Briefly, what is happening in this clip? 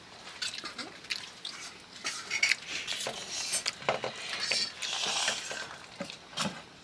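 Eating noodles with a metal spoon from a metal plate: the spoon clinking and scraping on the plate in short, irregular strokes, mixed with wet slurping and chewing.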